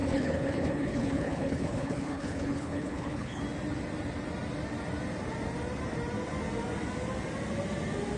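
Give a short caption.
Double-deck electric multiple unit pulling away from the platform.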